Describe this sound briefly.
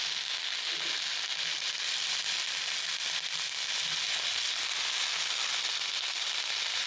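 Vegetables sizzling as they fry in hot oil in a steel kadhai, with occasional clinks of the steel spatula against the pan.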